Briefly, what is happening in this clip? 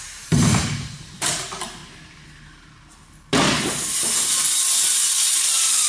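A power saw cutting laminate-faced particle board in several runs.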